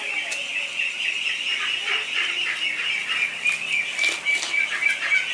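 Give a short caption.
A flock of ducks calling continuously, a busy stream of short, rapid quacks and chatter.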